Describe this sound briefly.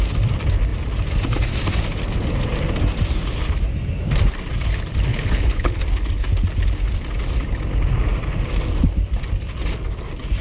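A mountain bike ridden fast down a dirt trail strewn with dry leaves: wind buffeting the microphone in a steady low rumble, mixed with the hiss of the tyres rolling over dirt and leaves.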